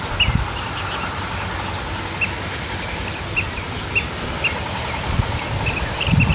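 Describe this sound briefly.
Small birds chirping.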